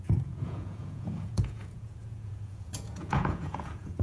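About five sharp knocks and clicks, spaced out, as glass panel pieces and tools are handled on a wooden workbench, with a small cluster of taps about three seconds in.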